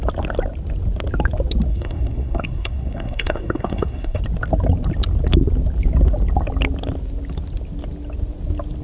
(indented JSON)
{
  "title": "Utena, Lithuania, ice study",
  "date": "2021-02-19 16:10:00",
  "description": "Tiny ice on a small river. Multichannel recording: omni, geophone, contact mics.",
  "latitude": "55.52",
  "longitude": "25.59",
  "altitude": "100",
  "timezone": "Europe/Vilnius"
}